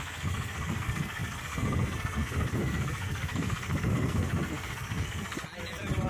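Power tiller's Agrimart 9 HP single-cylinder diesel engine idling steadily, with the tiller standing still.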